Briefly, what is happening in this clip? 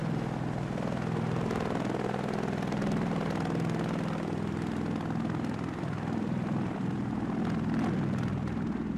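Bell Boeing MV-22 Osprey tiltrotor hovering low and setting down in helicopter mode, its two proprotors and turboshaft engines running loudly and steadily.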